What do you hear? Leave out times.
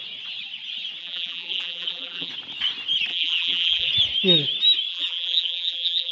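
Ducklings peeping, high-pitched and continuous.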